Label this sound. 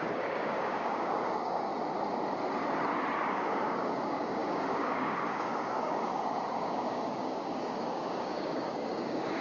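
river water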